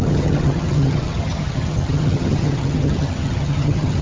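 A low, steady rumble with no distinct events.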